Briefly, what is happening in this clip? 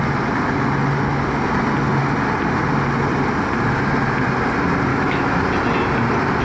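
Claas Dominator 86 combine harvester running while it cuts oats: a steady mix of diesel engine and threshing machinery noise.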